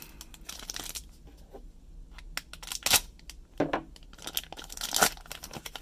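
Plastic wrapper of a trading-card cello pack crinkling and tearing as fingers pick at the sealed end and pull it open. The crackles are scattered, with a sharp loud rip about three seconds in and denser crinkling near the end.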